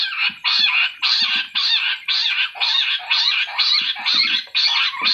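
Jungle bush quail calling: a harsh, chattering call repeated about twice a second without a break.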